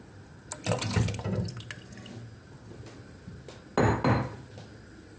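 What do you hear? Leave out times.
Yogurt-egg sauce poured from a glass bowl into a stainless steel pot of soup.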